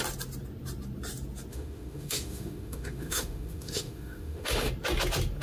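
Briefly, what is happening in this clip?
Paper being wound into an Empire No. 2 typewriter by its platen knob.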